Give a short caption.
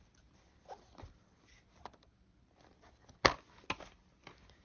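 A plastic DVD case being handled and opened: light taps and rustles.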